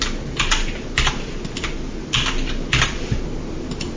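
Computer keyboard typing: about ten separate, irregularly spaced keystrokes as a password is typed in.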